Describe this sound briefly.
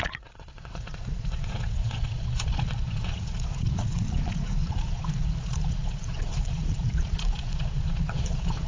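Muffled underwater sound.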